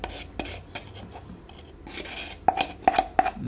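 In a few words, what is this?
spoon scraping cup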